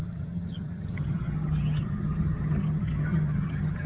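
Steady low engine hum, as of a motor vehicle running.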